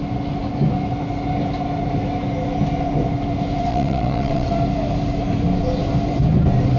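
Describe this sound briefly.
Inside a C151A metro train car running at speed: the traction motors give a steady, echoey whine whose tone rises slowly, over the rumble of the wheels and occasional clacks from the rail. There is no flat-wheel thumping.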